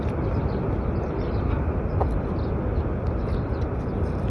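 Steady low outdoor rumble with a few faint scattered ticks.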